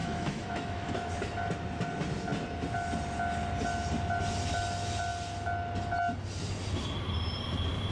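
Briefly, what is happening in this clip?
JR Kyushu KiHa 200 diesel railcar passing over a level crossing, its engine rumbling and its wheels clacking over the rail joints, while the crossing's warning bell rings steadily.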